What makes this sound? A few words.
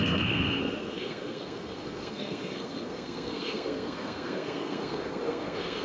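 cricket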